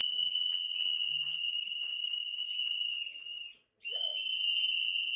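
A high-pitched steady whistle-like tone held for nearly four seconds, cutting out briefly and then starting again at the same pitch.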